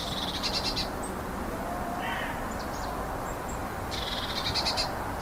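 Birds calling: two rapid high trills of under a second each, about four seconds apart, with a few shorter calls between, over faint steady background noise.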